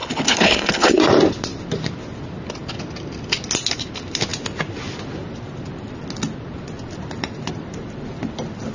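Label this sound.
tools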